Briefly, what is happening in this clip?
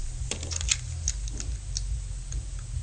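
Scattered light plastic clicks and taps of Lego bricks being handled and pressed together, over a steady low hum.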